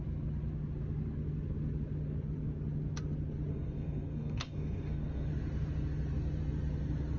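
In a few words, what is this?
bus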